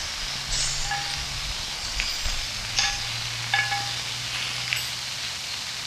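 Metal tongs clicking and clinking against a cast-iron skillet as food is turned and moved, each tap leaving a short metallic ring, over a steady hiss of frying.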